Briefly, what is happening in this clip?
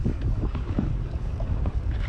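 Wind buffeting the microphone in a steady low rumble on a boat, with choppy water slapping irregularly against the hull.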